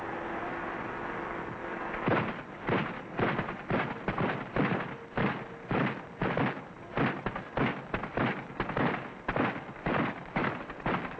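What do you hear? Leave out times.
Twin 40 mm guns of an M42 Duster self-propelled anti-aircraft gun firing.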